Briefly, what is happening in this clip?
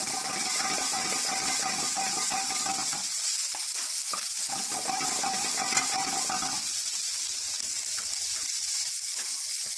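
Spinach sizzling in hot oil and ghee in a frying pan, a steady high hiss, with a metal spatula scraping and stirring against the pan.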